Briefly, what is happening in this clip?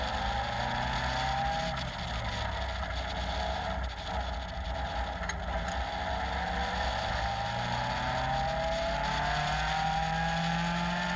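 Caterham Seven's 2.3-litre Ford Duratec four-cylinder engine at racing revs. The revs climb and drop through the gears.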